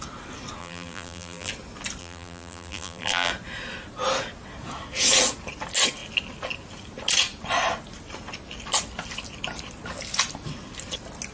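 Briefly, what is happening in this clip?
Close-miked eating of spicy instant noodles.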